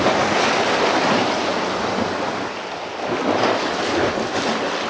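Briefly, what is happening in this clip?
Small waves washing and breaking over a rock shelf.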